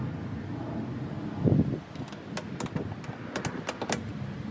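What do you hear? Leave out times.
Sharp metallic clicks and clinks of a mirror bracket and its bolts being handled and fitted against a truck cab.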